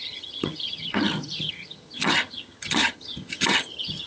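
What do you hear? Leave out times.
Kitchen knife cutting through an onion onto a wooden cutting board.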